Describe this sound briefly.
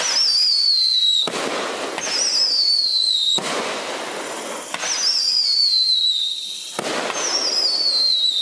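Magnus 'Midnight Howling' 35-shot fireworks cake firing.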